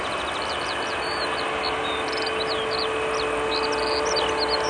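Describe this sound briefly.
Steady hum and faint whine of a Boeing 757-300's jet engines at taxi power, under a constant chatter of small birds chirping.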